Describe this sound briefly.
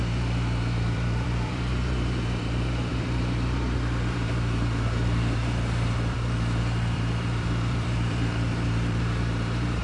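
An off-road vehicle's engine running steadily under way, its pitch shifting a few times.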